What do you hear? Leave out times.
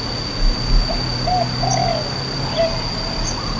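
Spotted dove cooing.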